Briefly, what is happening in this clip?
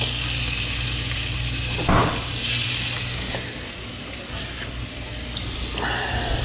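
Dove breasts sizzling as they are laid one by one into hot melted butter and garlic in a frying pan, a steady hiss.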